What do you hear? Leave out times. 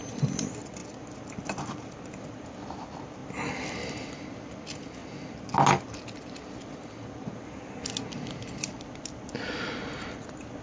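Keys jangling, with small metal clicks and rustles, as a bunch of keys and a lock cylinder core are handled.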